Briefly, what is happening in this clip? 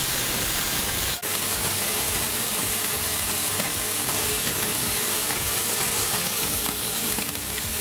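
Sovda Pearl Mini coffee color sorter running on roasted beans: a dense, steady hissing rush of beans streaming out of the chutes and pattering into plastic bins.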